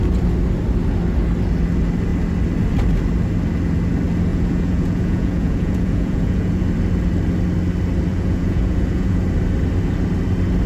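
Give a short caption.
Steady engine drone and road rumble inside a car cruising at a constant speed.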